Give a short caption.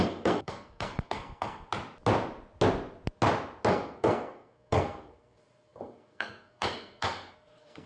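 Mallet driving wooden wedges against boards to lock them down on a CNC spoilboard.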